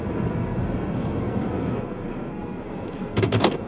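A car's engine and tyres heard from inside the cabin as it rolls slowly across a parking lot and pulls into a spot, the rumble easing about halfway through. A short burst of rapid clicks comes near the end.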